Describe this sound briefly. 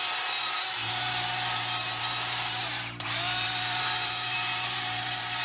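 Electric die grinder with a coarse burr whining steadily as it carves wood.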